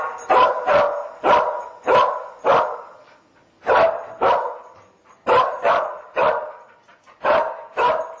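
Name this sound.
dog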